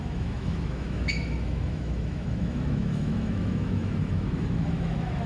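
Street traffic: motor-vehicle engines running with a steady low rumble, and a brief high squeak about a second in.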